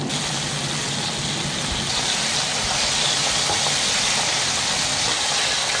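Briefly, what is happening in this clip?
Sweet potato slices deep-frying in oil at 165–175 °C, with a steady sizzling and bubbling.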